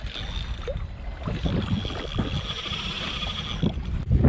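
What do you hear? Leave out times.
Spinning reel being cranked with a steady high whir as a hooked red snapper is reeled up, over wind rumble and water lapping against a kayak hull.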